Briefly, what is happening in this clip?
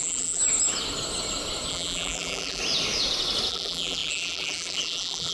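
Several wild songbirds singing at once, overlapping trills and rapid chattering phrases.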